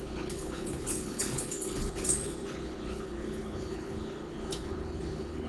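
Forks clicking against dinner plates, a cluster of light clicks about one to two and a half seconds in and a few fainter ones later, over a steady low hum.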